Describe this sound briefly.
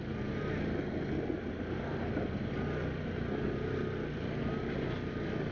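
Can-Am Outlander XMR 570 ATV's V-twin engine running steadily under throttle while riding.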